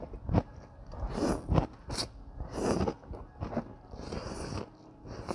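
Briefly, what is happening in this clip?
A man slurping rice noodles from beef noodle soup close to the microphone: about five long slurps, with chewing and small wet mouth clicks between them.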